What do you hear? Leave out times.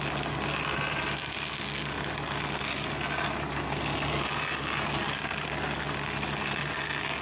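Rotor hydraulic auger-type stump grinder boring down into a tree stump, its screw bit crunching and tearing the wood into chips, over the steady running of the carrier machine's engine.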